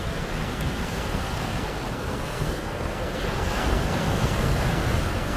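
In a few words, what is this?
sea waves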